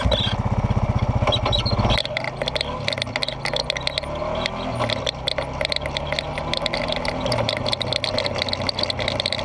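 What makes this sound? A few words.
ATV engine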